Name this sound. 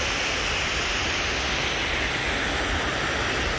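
rushing noise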